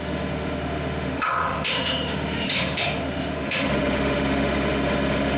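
An engine runs steadily, a little louder after a few seconds, while heavy steel parts clank and clink sharply several times, with a short metallic ring after each strike.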